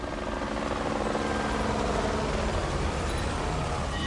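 Cinematic underscore: a deep, steady rumbling drone with several sustained held tones above it, swelling slightly in loudness.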